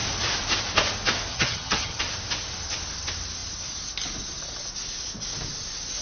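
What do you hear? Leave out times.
Aerosol can of enamel spray paint hissing as paint is sprayed.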